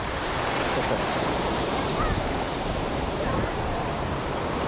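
Small waves washing in over the shallows at the water's edge, with wind buffeting the microphone.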